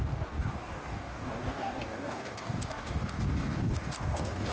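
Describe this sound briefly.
Irregular low thuds and handling knocks.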